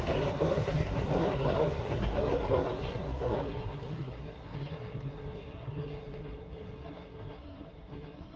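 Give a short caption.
A train running on the rails.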